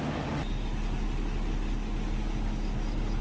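Heavy diesel engine idling steadily with a deep, even hum. The sound changes abruptly about half a second in, then holds steady.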